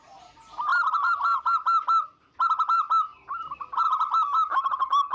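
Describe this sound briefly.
Zebra dove (perkutut) cooing: a string of phrases, each a fast run of staccato coo notes, repeated about a dozen times with short pauses between.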